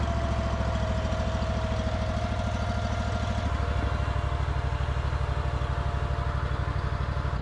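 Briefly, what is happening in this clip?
The Honda gas engine on a walk-behind trencher is started with its key.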